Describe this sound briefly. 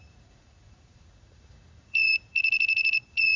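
Crashed FPV drone beeping a locator alert.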